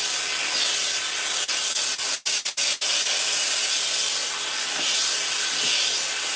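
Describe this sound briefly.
Clipper vacuum system running steadily as it trims a Persian cat's fur: a constant airy rush from the vacuum with a thin steady whine from the clipper, using a number 10 blade and a number one comb.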